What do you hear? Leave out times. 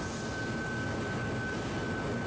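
Daewoo Puma 250B CNC lathe running, a steady machine noise with a thin high whine, as its tool turret traverses slowly along the bed toward the chuck.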